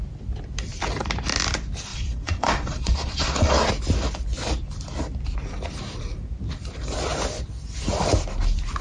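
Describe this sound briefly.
Handling noise as a tablet is pressed into a hard plastic case shell and the case's faux-leather folio cover is closed over it: irregular scraping and rustling with a few sharp clicks.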